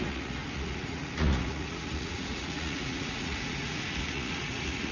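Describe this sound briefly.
Ham and a fried egg sizzling in a hot frying pan.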